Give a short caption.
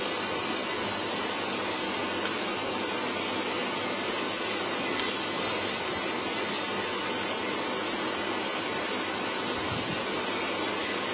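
CNC three-roll profile bending machine running steadily as its rollers feed and curve a flat aluminium bar: an even mechanical whir with a faint steady tone and a few light clicks.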